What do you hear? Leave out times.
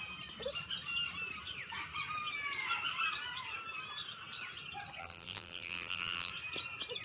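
A dense chorus of many birds chirping and calling, with a steady high hiss underneath.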